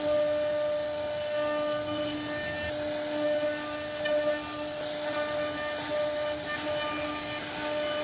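CNC router spindle running at a steady high whine while its bit cuts a scrollwork relief into a wooden panel, with a steady hiss from the cutting.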